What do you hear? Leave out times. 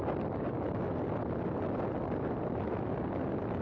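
Steady, loud rush of wind buffeting the microphone of a camera mounted on the outside of an ultralight aircraft in flight at about 160 km/h, blended with the aircraft's engine and propeller noise into one even drone.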